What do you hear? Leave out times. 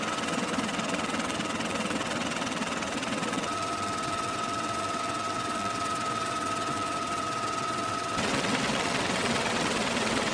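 Helicopter in flight heard from aboard, with the cabin open to the air: loud, steady rotor and engine noise with a constant high turbine whine. The tone of the noise changes abruptly several times.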